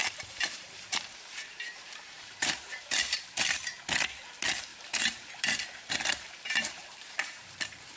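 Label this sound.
chopping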